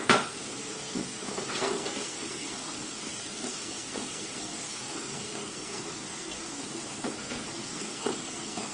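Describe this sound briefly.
Kitchen faucet running into a sink while a cutting board is rinsed under it, with a click or two.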